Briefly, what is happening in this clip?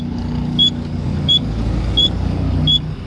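A container lorry's diesel engine running as heard inside the cab while the truck creeps forward.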